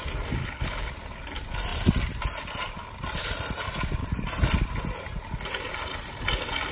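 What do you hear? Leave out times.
Bicycle rattling and its tyres rolling over a park path, with wind on the microphone: a steady low rumble broken by many irregular clicks and clatters.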